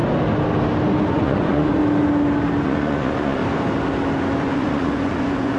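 Steady vehicle running noise: an even rumble and hiss with a constant mid-pitched hum, easing off slightly in level.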